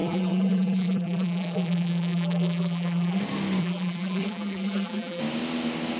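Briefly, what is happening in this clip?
Limited Pro Stock pulling tractor's turbocharged diesel engine at full throttle under load down the track, with a rising turbo whistle as it spools up. Later in the run the engine speed dips and recovers several times as the sled bears down.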